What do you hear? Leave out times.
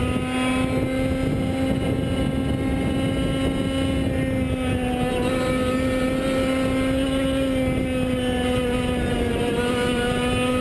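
100cc two-stroke kart engine with direct drive and no clutch, running flat out on a lap, its revs rising and falling with the kart's speed.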